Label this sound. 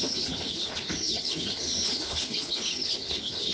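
chick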